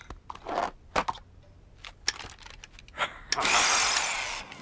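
A few short clicks and knocks, then about three and a half seconds in a cordless power drill runs for about a second with a loud whirring.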